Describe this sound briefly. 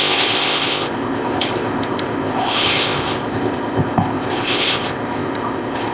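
Battery-powered handheld coffee beater whirring as its whisk beats instant coffee, sugar and a little water into a thick paste in a ceramic mug. Over the steady whir come repeated rasping scrapes where the whisk rubs against the side of the mug.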